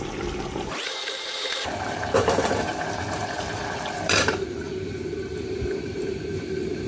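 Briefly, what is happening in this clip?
Bean and fish curry simmering in an aluminium pot, a steady bubbling hiss.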